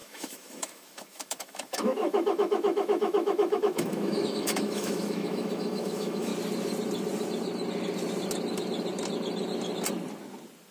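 Nissan Almera N16 engine cranked by the starter motor in a quick pulsing rhythm for about two seconds, then catching and idling steadily. It is switched off near the end, followed by a couple of sharp clicks.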